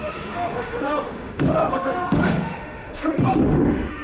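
A few dull thuds on the wrestling ring's mat as a pin is being made, with voices calling out in between.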